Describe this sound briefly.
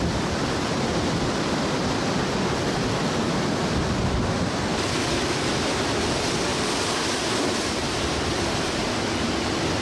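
Hurricane eyewall wind blowing steadily with heavy driving rain, the gusts buffeting the microphone.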